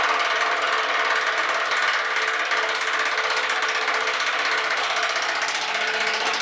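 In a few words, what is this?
impact wrench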